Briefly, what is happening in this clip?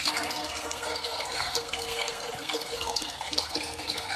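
Water running steadily from the outlet valve of a wood-fired water boiler.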